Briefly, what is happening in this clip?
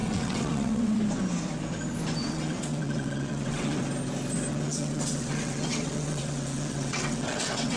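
Bus diesel engine with a burst exhaust, heard from inside the saloon: running steadily.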